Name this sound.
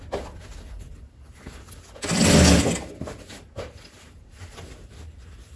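sewing machine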